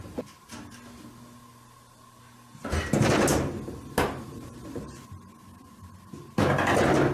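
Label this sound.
sliding door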